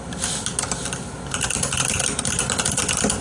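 Typing on a computer keyboard: a few keystrokes about half a second in, then a fast run of keystrokes lasting nearly two seconds that stops just before the end.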